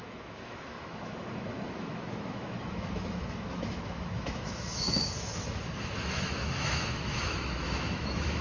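NJ Transit double-deck commuter coaches rolling past on steel rails, their wheels rumbling and growing steadily louder. A brief high wheel squeal comes about four and a half seconds in.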